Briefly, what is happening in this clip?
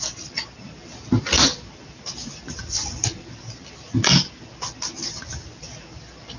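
Cards being dealt one at a time onto a cloth-covered table.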